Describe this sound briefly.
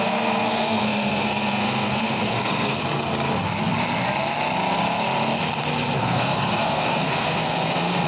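Several demolition derby cars' engines running and revving together, their overlapping pitches rising and falling as the cars manoeuvre.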